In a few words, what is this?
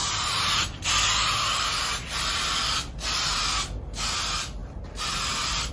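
spray can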